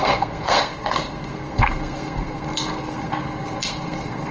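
Plastic diffuser and frame of a cabin light fixture being handled and set down on a table: a few sharp clicks and knocks in the first two seconds, the loudest just under a second in, then a few lighter ticks.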